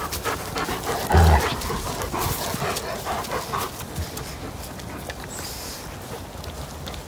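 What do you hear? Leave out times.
Dogs panting and giving short low grunts while they chew and tug at a large wooden stick, with scattered clicks and scrapes of teeth on the wood.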